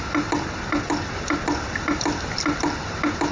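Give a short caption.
OI Analytical 9310 on-line cyanide analyser running.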